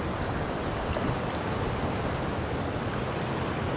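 Shallow mountain stream rushing steadily over stones, with a light splash about a second in.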